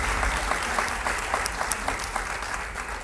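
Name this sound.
applause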